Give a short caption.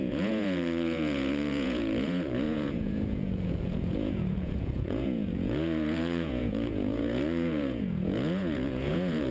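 Suzuki 250 motocross bike's engine, heard from the rider's helmet, revving up and dropping off again and again as the rider twists and rolls off the throttle and shifts around the track. Wind rushes over the microphone throughout.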